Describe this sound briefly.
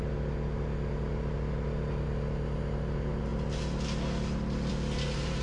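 An engine revved up and dropped back several times in quick rises and falls.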